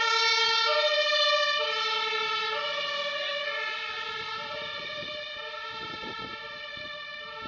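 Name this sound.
siren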